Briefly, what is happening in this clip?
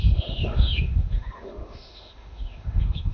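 Chicks peeping with many short, high, downward-sliding peeps while the mother hen clucks softly, over a low rumbling noise on the microphone.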